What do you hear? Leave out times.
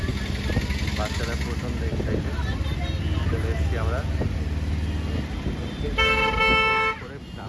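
Low rumble of a moving car and the street traffic around it, with faint voices.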